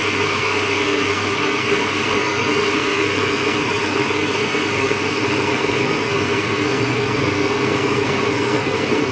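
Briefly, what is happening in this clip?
Water heating in a glass electric kettle beside a stovetop kettle on a portable gas burner.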